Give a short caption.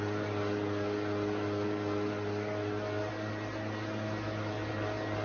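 Indoor bicycle trainer humming steadily under a rider's pedalling, a constant droning tone.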